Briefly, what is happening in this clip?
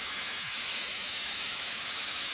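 High-speed air-turbine dental handpiece whining as its bur reduces a typodont tooth for a crown preparation. The pitch dips and recovers again and again as the bur bears on the tooth and eases off.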